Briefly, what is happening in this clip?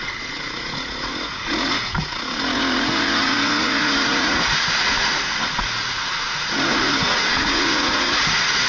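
Motocross bike engine heard from an onboard camera, revving up in repeated surges and dropping back off the throttle between them, with scattered knocks as the bike runs over the rough dirt track.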